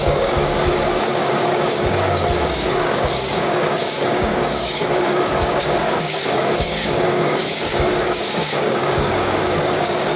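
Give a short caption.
Electric wood jointer running steadily, its cutterhead planing the edges of pine boards as they are pushed across the bed.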